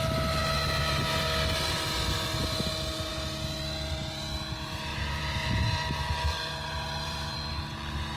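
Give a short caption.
Align T-Rex 700E electric RC helicopter flying: a steady rotor drone and motor whine with a sweeping, flanging whoosh as it lifts off and climbs away.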